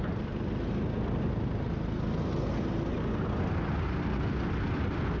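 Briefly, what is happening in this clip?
Go-kart engine running at speed, heard loud from on board the kart, its note rising and falling as the kart drives round the track, with wind and rumble on the microphone.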